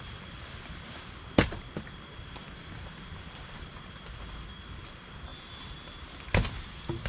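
Steady hiss of rain with a faint, steady high insect drone. Two sharp knocks, about a second in and about six seconds in, each followed by a few lighter taps.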